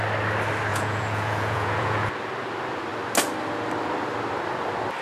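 An arrow shot from a bow: one sharp snap about three and a half seconds in, with a fainter click about a second in, over outdoor background noise.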